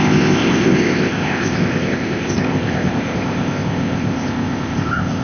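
Street traffic: cars driving past with their engines running, over a steady road rumble.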